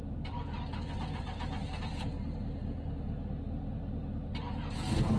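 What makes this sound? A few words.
truck engine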